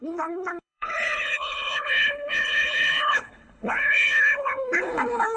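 A cat meowing: a short call, then a long drawn-out meow held steady for about two and a half seconds, followed by more calls that slide down and waver in pitch.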